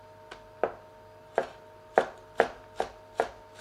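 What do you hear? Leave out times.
Chinese cleaver chopping a red chilli on a plastic chopping board.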